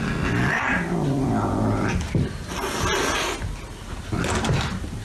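Two cats play-fighting: one gives a low, falling growl with a hiss about a second in, and paws thump and scuffle several times on the rug and floor.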